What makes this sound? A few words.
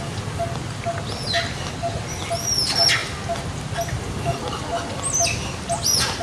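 baby monkey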